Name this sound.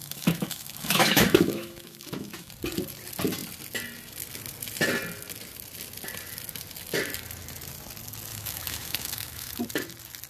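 grill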